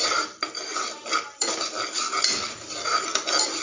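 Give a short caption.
Steel ladle scraping and clinking against the sides and bottom of an aluminium pressure cooker, stirring onion paste frying in oil, with a steady sizzle underneath.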